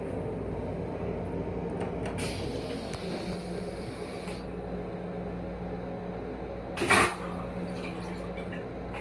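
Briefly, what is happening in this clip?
Metro-North M7 railcar vacuum toilet flushing.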